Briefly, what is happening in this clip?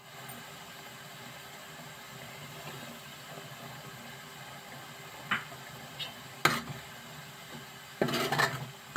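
A steel ladle and utensils clinking and knocking against a large metal cooking pot.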